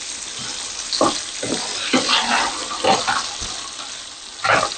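Salmon fillets sizzling steadily in a hot frying pan, with about five sharp clacks of tongs against the pan and fish as they are turned.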